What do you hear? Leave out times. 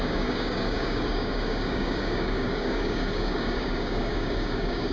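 Steady wind rushing over the microphone on an open ship's deck, with a low rumble underneath.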